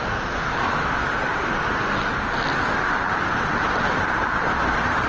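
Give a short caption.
Steady street traffic noise.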